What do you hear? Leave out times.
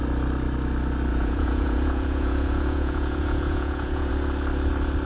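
Yamaha Serow 250's air-cooled single-cylinder four-stroke engine running steadily while the bike is under way, its note changing in steps a few times.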